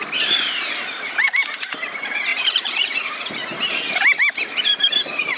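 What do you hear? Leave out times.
Many short squeaks of feet on a taekwondo competition mat, with sharp slaps of kicks landing, over a noisy arena background.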